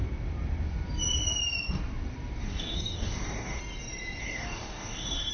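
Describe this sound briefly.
Enshu Railway electric train pulling into the platform as it slows, with a steady low rumble under high-pitched squealing. The squeal comes in short bursts early on.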